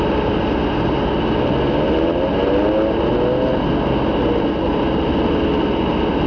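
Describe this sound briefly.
Steady, loud hum inside a car cabin: the car's engine idling with the air-conditioning blower running.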